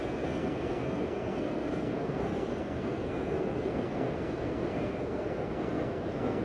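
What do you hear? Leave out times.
New York City subway train running, a steady loud rumble of steel wheels on rail.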